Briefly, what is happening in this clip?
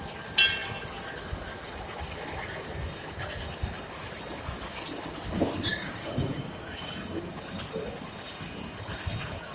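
Steam locomotive Judy K pulling its open coaches slowly through a station.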